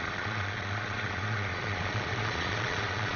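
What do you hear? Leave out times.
Dominator gyroplane in flight: its engine and pusher propeller running with a steady drone, mixed with wind noise.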